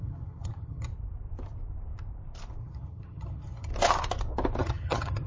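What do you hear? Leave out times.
Hard plastic clicking and rattling as a trail camera's housing is handled.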